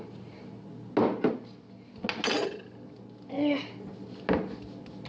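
A small spoon knocking and clinking against spice jars and a mixing bowl: about half a dozen separate, sharp knocks at irregular intervals.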